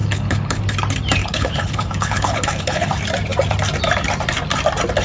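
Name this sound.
fork whisking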